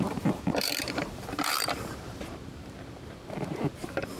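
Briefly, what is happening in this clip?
Socket ratchet working on 12 mm-head bolts.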